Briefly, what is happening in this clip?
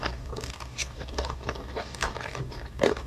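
A person chewing mouthfuls of cream kimchi fried rice and grilled flat makchang (intestine), with many short, irregular clicks and smacks of the mouth.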